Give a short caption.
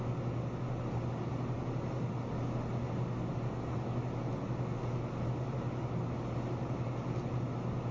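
Steady mechanical hum with a strong low drone and an even hiss, broken only by a few faint clicks.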